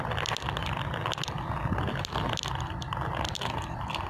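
Glass marbles clicking against one another at irregular intervals, one or two sharp clicks a second with the loudest a little over two seconds in, as they roll down a sand track and knock into the line of stopped marbles. A steady low rumble runs underneath.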